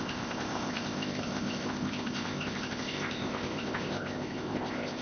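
C2-class narrow-gauge steam locomotive running slowly past at close range, with a steady hiss of steam and faint ticking from its running gear.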